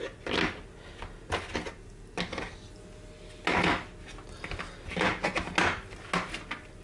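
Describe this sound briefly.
Steel screwdriver bits being slotted into and knocked against the moulded plastic tray of their storage case: a string of irregular sharp clicks and clacks, some coming in quick pairs.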